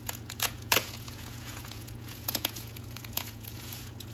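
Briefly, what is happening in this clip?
Plastic bubble wrap crinkling and rustling as it is unfolded by hand from around a boxed album, with scattered sharp crackles.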